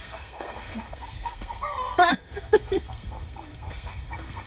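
Chickens clucking, with one loud call about two seconds in and a few short clucks soon after.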